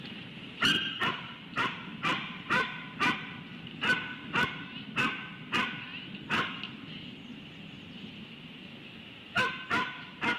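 A canine barking: a run of about a dozen short, sharp barks at roughly two a second, then after a pause of about three seconds a quick burst of three more.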